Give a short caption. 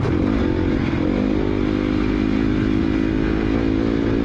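Youth 58/65cc-class motocross bike engine heard from the rider's position, revving up and down continuously under race riding.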